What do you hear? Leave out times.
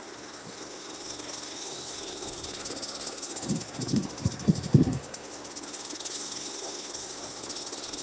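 Prairie rattlesnake rattling its tail.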